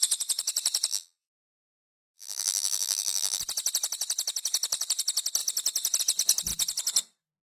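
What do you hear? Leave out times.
Cililin songbird singing a fast, high-pitched trill of rapidly repeated notes.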